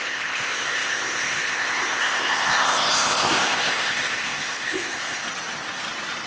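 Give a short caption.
Model railway goods train of small plastic wagons running round the track, with a steady high whine over the running noise.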